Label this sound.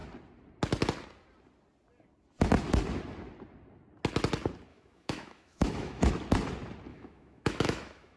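fireworks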